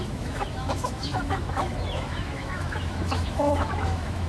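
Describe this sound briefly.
Domestic chickens, a rooster and hens, giving a few short clucks while they peck at feed on dry dirt, with scattered light ticks and scratches from the ground.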